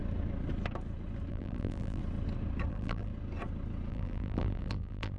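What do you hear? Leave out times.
John Deere tractor engine idling steadily, with a scattering of short sharp knocks and clicks over it.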